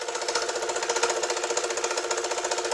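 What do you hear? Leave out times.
Fleischmann 122/4 model engine driving two lineshafts through a gear-down, with the belts, pulleys and driven toy workshop models all running.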